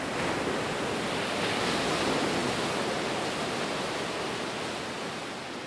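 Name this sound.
surf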